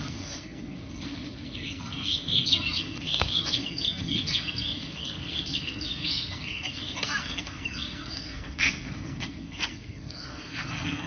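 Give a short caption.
Many birds chirping and calling.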